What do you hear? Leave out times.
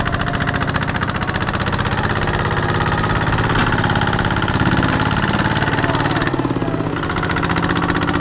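Single-cylinder Kubota ZT155 diesel engine of a two-wheel walking tractor running steadily under load, hauling a loaded trailer through deep mud, with a knocking diesel chug.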